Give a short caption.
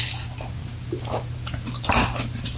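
Close-up eating sounds: a person biting into and chewing a slice of pepperoni pizza, with irregular sharp clicks and mouth noises.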